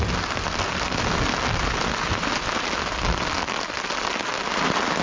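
Heavy rain pouring steadily onto a tarp and the forest floor, with a few low thuds near the start and about three seconds in.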